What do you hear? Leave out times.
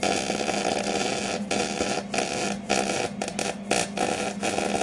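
MIG welder arc crackling and spitting steadily while a bead is run around a stuck wheel-bearing race inside a truck hub.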